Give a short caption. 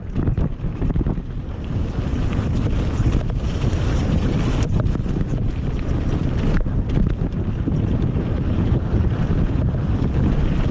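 Wind buffeting the camera's microphone while mountain biking, a steady rumbling rush that shifts abruptly a few times.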